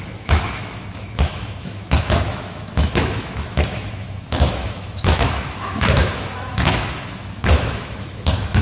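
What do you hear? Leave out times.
Handballs slapping into hands and bouncing on a sports-hall floor in quick, irregular succession, echoing in the hall.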